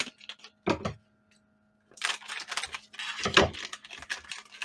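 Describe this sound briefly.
Plastic cello wrapper of a trading-card pack crinkling and tearing as it is opened, with cards riffled in the hands.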